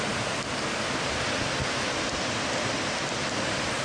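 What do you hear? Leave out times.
Steady rush of a waterfall and the stream running over the rocks below it.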